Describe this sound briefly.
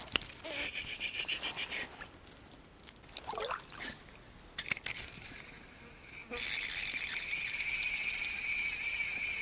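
Ultralight spinning reel being cranked.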